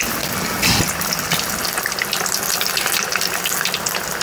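Battered lòng tong fish frying in hot cooking oil in a pan: a steady sizzle with many scattered crackles and pops. A dull knock sounds about a second in.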